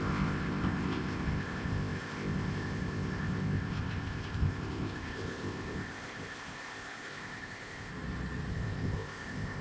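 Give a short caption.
Allis-Chalmers D19 tractor engine running at idle, its note shifting a few times, with a faint steady high whine alongside.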